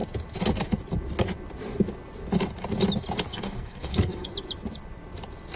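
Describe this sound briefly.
Shamo chicks peeping in short, high chirps that come in quick little runs, with scattered soft taps and patter from chicks pecking and scratching on the grain-strewn floor.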